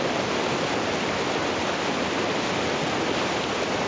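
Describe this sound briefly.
Whitewater rushing steadily and loudly through a river rapid.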